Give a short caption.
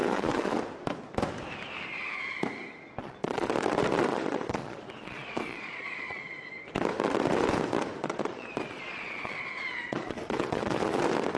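Fireworks display.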